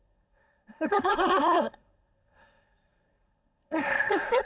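A man's high-pitched giggling: a quick run of repeated voice syllables about a second in, then another run starting near the end.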